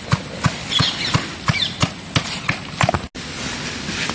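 Stone pestle pounding ginger and garlic in a stone mortar: sharp, even strikes about three a second, stopping abruptly about three seconds in.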